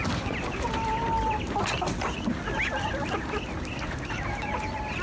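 Chickens clucking in a mixed flock, with many short calls overlapping throughout and a longer drawn-out call twice, about a second in and near the end.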